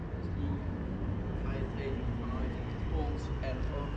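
Night street ambience under an overpass: a steady low rumble of city traffic, with passers-by's voices talking, growing clearer in the second half.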